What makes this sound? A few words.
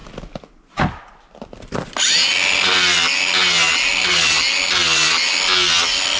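reciprocating saw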